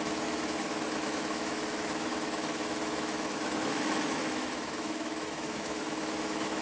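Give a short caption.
Early-1960s Mitsubishi MAZ4 all-metal sewing machine running steadily at speed, sewing decorative embroidery stitches.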